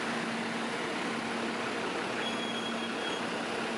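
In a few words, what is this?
vehicle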